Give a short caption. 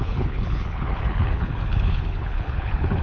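Wind buffeting the microphone of a moving bicycle rider, a steady low rush with a few sharp clicks or knocks scattered through it.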